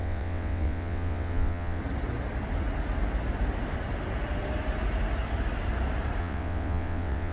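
Steady background rumble and hiss of distant road traffic, with no distinct events.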